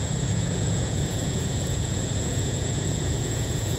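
Steady outdoor background noise: a low rumble and hiss with a constant thin high-pitched tone over it, and no distinct events.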